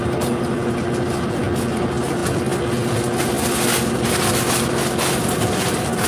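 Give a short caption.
Steady hum of a running appliance holding several even tones.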